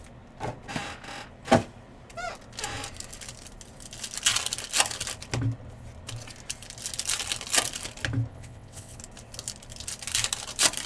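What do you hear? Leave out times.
Trading cards and packs being handled: irregular short clicks and snaps of card stock, with several longer crinkling rustles of pack wrappers.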